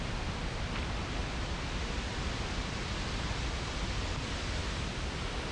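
Skógafoss waterfall heard close to its base: a steady, dense rush of falling water with a heavy low rumble.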